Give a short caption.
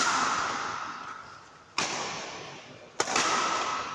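Badminton rackets striking a shuttlecock in a doubles rally.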